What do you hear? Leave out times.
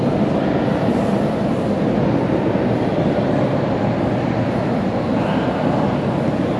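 Steady hubbub of a crowd of people talking indistinctly in a large stone-walled hall, with no single voice standing out.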